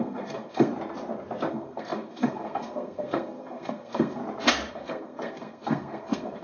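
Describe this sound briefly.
Vintage single-cylinder stationary engine with twin flywheels running, with a continuous clatter of valve gear and rods.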